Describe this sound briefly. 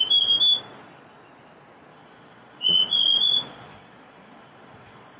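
Large niltava (Niltava grandis) singing.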